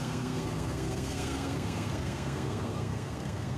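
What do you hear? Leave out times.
Crushed ice scooped and scraped into a plastic cup.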